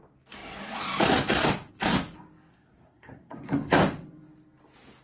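Cordless drill whirring as it drives screws, in three runs: a long one about half a second in, a short one just after, and another about three and a half seconds in.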